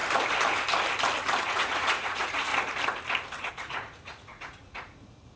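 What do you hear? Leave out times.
Audience applauding.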